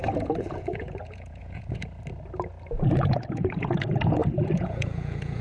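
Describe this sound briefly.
Underwater scuba breathing.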